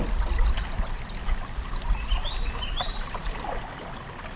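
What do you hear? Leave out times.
Hollow knocks and thumps of gear and a paddle against a canoe hull, with small birds chirping in short repeated phrases.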